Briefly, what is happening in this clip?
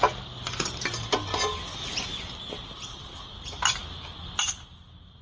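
Scattered metal clinks and clanks as a bench grinder's steel wheel guard is worked loose with a screwdriver and lifted off.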